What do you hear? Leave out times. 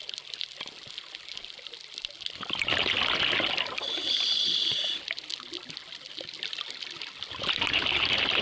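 Scuba diver's regulator breathing underwater.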